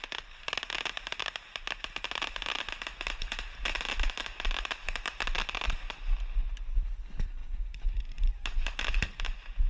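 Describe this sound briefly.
Fireworks firing at close range.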